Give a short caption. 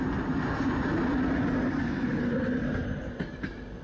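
LNER InterCity 225 train led by a Class 91 electric locomotive passing through.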